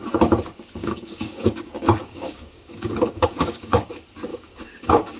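Hard plastic parts of a GreenStalk vertical planter knocking and clicking irregularly as the top watering tray is lined up and hooked onto the top tier, with one louder knock about five seconds in.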